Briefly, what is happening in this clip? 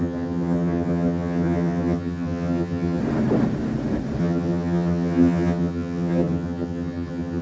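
Steady low roar of a MiG-29's twin jet engines and rushing air, heard inside the cockpit in flight.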